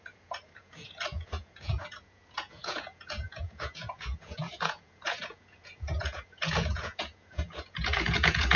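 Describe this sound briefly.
Computer keyboard typing in irregular runs of keystrokes.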